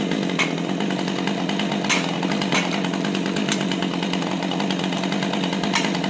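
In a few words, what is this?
chainsaw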